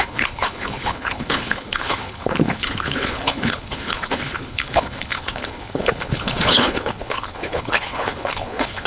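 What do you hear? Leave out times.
Close-miked eating: chewing and crunching mouthfuls of rice and curry eaten by hand, a dense run of irregular wet mouth clicks with a few louder crunches.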